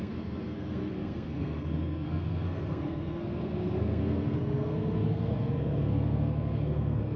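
Irisbus Citelis city bus heard from inside the cabin while accelerating: a low engine rumble grows louder as a drivetrain whine rises slowly in pitch, then the whine drops sharply near the end.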